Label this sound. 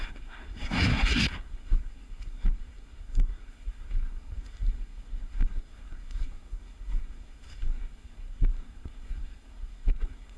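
footsteps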